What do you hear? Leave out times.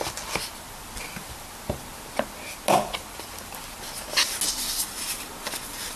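Paper handling: the leaves of a tiny paper booklet flicked and rustled, and paper pieces shifted in a cardboard box, as scattered soft rustles and taps.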